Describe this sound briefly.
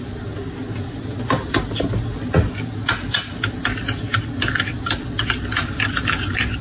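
A spoon or chopsticks clicking against a bowl while a sauce is stirred and mixed.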